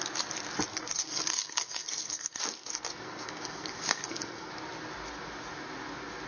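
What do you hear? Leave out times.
Trading cards being handled and flipped through.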